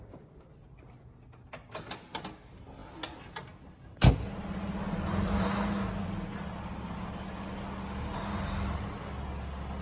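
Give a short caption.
A series of clicks and knocks.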